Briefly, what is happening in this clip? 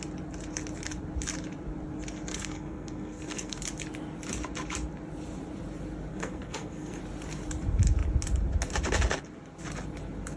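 Packaging being handled and unwrapped.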